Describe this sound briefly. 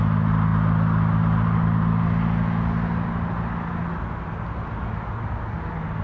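Jet airliner engines at an airport.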